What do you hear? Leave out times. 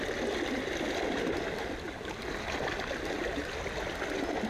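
Small sea waves lapping and sloshing against shoreline rocks in irregular surges, with small splashes and gurgles.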